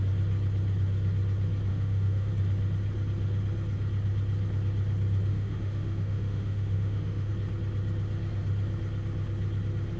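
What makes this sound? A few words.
car engine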